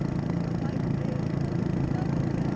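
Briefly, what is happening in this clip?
Mini bike's small engine running steadily under way, its pitch and loudness holding even throughout.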